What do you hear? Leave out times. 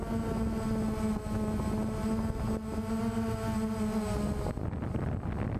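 Camera drone's electric motors and propellers.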